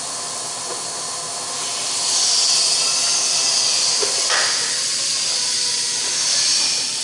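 Steady hissing noise that grows stronger about two seconds in, with faint steady tones underneath and a single sharp click about four seconds in.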